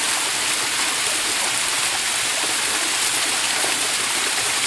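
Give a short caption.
Waterfall's falling water rushing steadily: an even, bright hiss with little low rumble.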